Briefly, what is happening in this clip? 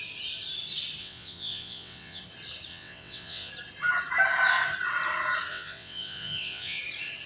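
Outdoor ambience.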